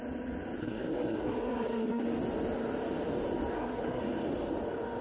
Soundscapes > Urban
Passing Tram 11
field-recording, outside, street, traffic, tram, trolley